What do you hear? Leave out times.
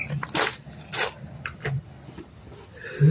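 Footsteps and light knocks and taps on stone paving.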